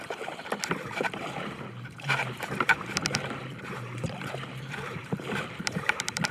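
Water splashing and sloshing around a kayak, with scattered knocks and clicks and a quick run of clicks about five and a half seconds in.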